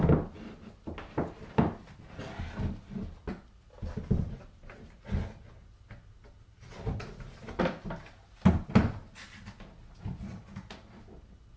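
Green painter's tape being pulled off the roll in short rips and pressed around an RC plane's elevator and stabiliser, with irregular knocks and rustles as the parts are handled on a wooden workbench.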